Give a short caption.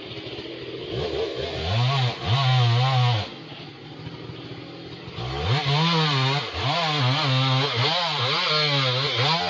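Two-stroke chainsaw cutting into the base of a huge tree trunk.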